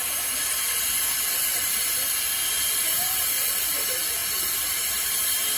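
Steady hiss of steam escaping from Strasburg Rail Road's 2-6-0 steam locomotive No. 89 as it stands at the platform. Faint voices of people nearby.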